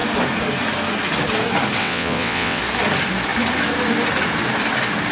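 HO-scale model trains, a Liliput WESTbahn KISS double-deck set and a Roco ÖBB Railjet, running past on the layout: steady rolling noise of the metal wheels on the track.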